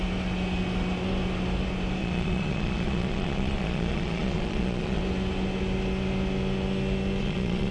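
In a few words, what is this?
race car engine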